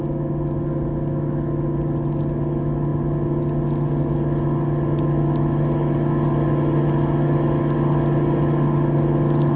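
Sustained droning chord from a film-score soundtrack, held steady and swelling slowly, with a hiss building toward the end.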